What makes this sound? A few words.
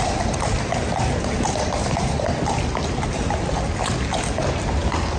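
horse hooves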